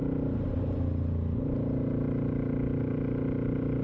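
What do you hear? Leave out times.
Suzuki Intruder V-twin cruiser with a Vance & Hines exhaust accelerating up through the gears.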